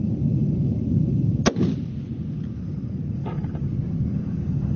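A single shot from a Swiss K-31 rifle firing GP11 ammunition about one and a half seconds in, a sharp crack with a short echo, over a steady low background rumble.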